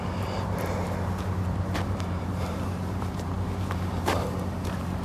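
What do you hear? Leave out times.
Footsteps of a walker going up a dirt and gravel path.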